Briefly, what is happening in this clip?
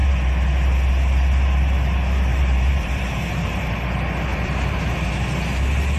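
Turbofan engines of a taxiing twin-jet airliner running steadily at low power, a loud even engine noise.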